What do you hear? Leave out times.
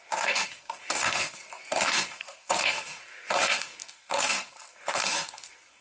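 Small paring knife chopping an onion on a wooden board.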